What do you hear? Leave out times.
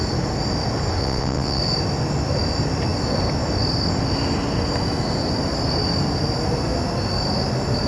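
Steady evening chorus of crickets, a high-pitched trill that pulses evenly throughout, over faint low background noise.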